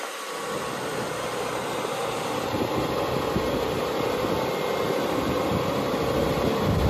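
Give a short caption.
Steady road noise from moving vehicles on a wet road: tyres, wind and engine running together.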